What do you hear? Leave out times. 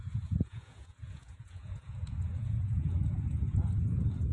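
Wind buffeting a handheld phone microphone during a bicycle ride, with a few scattered knocks from handling the phone.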